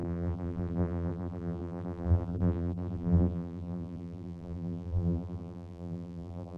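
Thunderstorm ambience: low rumbling thunder that swells a few times over a light hiss of rain, slowly fading toward the end.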